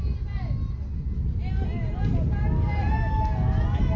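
Distant voices of softball players and spectators calling out, drawn-out shouts strongest in the second half, over a steady low rumble of wind on the microphone.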